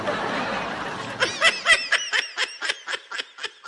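A person laughing: a breathy stretch, then a run of short 'ha' bursts, about five a second, that fade out near the end.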